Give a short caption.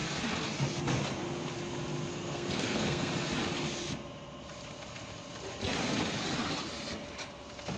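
A vertical form-fill-seal snack packing machine running through its bagging cycle.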